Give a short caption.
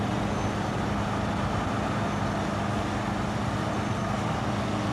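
Steady low mechanical hum over an even rumble, like distant motor traffic.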